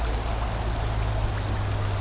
Stankovany, Slovenská republika - Mineral spring in Rojkov
mineral spring in Rojkov travertine heap
Stankovany, Slovakia, 29 August 2012